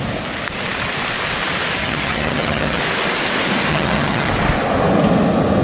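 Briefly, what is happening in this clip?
Sea waves washing onto a pebble beach, a steady rushing wash that swells and eases, with wind buffeting the microphone.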